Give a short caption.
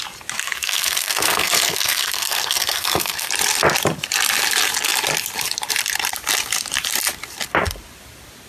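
Clear plastic packaging bag crinkling as it is handled and cut open with scissors, in several stretches of rustling with a few sharp clicks among them.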